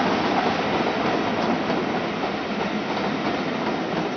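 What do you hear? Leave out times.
A diesel-hauled train of passenger coaches passing, its wheels clattering over the rail joints.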